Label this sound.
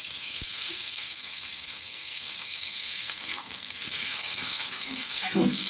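frying vegetables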